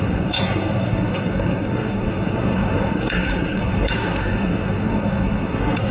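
Metal spoon clinking against a ceramic plate while scooping rice, three sharp clinks with a short ring: one less than half a second in, then two close together about three and three and a half seconds in, over steady background noise.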